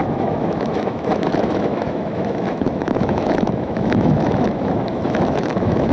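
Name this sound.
wind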